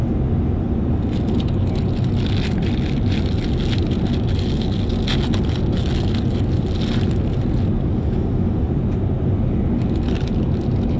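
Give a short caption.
Steady airliner cabin noise inside a Boeing 787-8, a constant low rush of airflow and engines.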